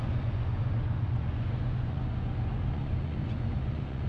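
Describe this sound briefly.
Semi-truck's diesel engine running steadily with a deep, even rumble while the truck is being manoeuvred to back into a parking space.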